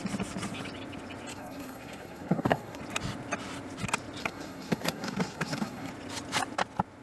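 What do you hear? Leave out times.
Bookbinder's plough being worked back and forth along a clamped stack of paper, its blade shaving the edge in a long run of quick scraping strokes.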